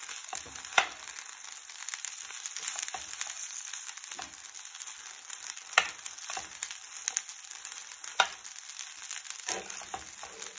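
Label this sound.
frying food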